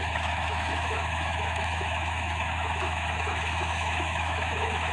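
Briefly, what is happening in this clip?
M132 combine harvester running steadily while harvesting, with the sound of a loose feeder-house chain among its machine noise.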